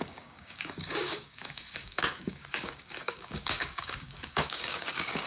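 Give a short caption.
Plastic shrink wrap crinkling and tearing as hands pull it off a cardboard box, in irregular crackles and rustles.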